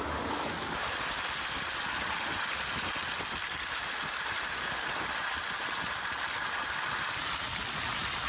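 Ram ProMaster 2500 van's tyres rolling over slushy snow and gravel, heard close to the front wheel: a steady, loud rush of tyre noise and crackling grit, with a low engine hum beneath.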